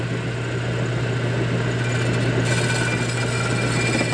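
Craftsman metal lathe running with a steady motor hum. About two and a half seconds in, a hissing cutting noise joins it as a hacksaw blade, turned backwards, is pressed against the spinning workpiece to part off a spacer.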